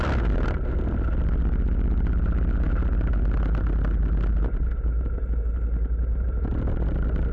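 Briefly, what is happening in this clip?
Quad bike (ATV) engine running hard while riding over sand dunes, heard from a camera mounted on the quad. A loud, steady din with a constant high whine.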